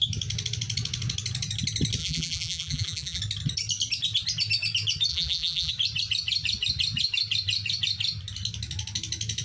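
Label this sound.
lovebird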